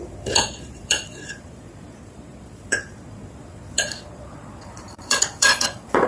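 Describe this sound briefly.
Metal fork and knife clinking and scraping against a ceramic plate while cutting pickled cucumbers: a handful of sharp, separate clinks.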